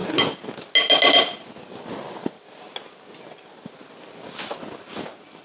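Metal spoon clinking against a glass mixing bowl while a tuna filling is stirred: a few ringing clinks in the first second and a half, then quieter taps and scraping.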